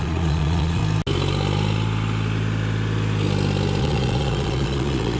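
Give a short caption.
Tractor diesel engine working hard, hauling a loaded trailer up a steep rocky track. The engine speed rises and falls several times as the driver works the throttle under load.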